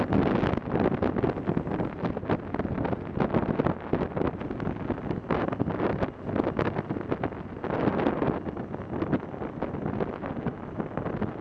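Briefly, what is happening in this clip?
Wind rushing over a helmet-mounted microphone on a Yamaha XJ 900 Diversion motorcycle riding at road speed, surging and easing in uneven gusts, with the bike's vehicle noise underneath.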